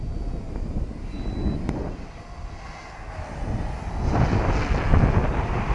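Strong gusty wind buffeting the microphone, getting louder about halfway through, with the thin whine of a small electric Align T-Rex 250 RC helicopter's motor and rotors faintly beneath, its pitch wavering.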